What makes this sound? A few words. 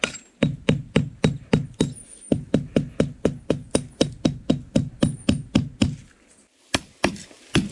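hatchet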